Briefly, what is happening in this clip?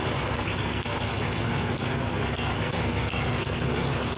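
A bhatura deep-frying in hot oil in a kadai, the oil sizzling steadily with scattered small pops and crackles while it is pressed with a slotted spoon so that it puffs.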